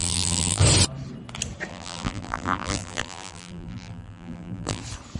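Automatic rug-tagging machine running: a loud steady mechanical hum and hiss with a couple of heavy thumps. It cuts off abruptly about a second in, leaving faint handling clicks and rustles of a tagged doormat.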